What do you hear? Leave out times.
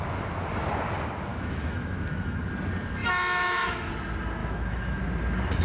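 A train passing close by.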